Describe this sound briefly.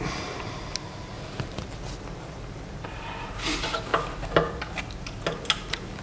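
Scattered small clicks, taps and rustles of hands handling and positioning capacitors on a loudspeaker crossover circuit board.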